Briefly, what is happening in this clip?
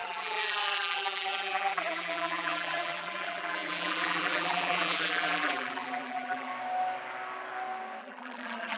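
A string of race cars passing one after another at full throttle, about six loud passes. Each engine climbs in pitch and drops back at every upshift as the cars accelerate through the gears.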